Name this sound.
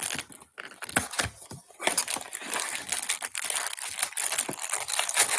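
plastic wrap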